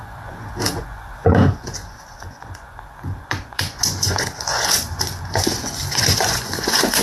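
Plastic shrink-wrap on a phone box being snipped with scissors and peeled off by hand, crinkling and tearing in a dense run of crackles from about three and a half seconds in. A single dull knock about one and a half seconds in.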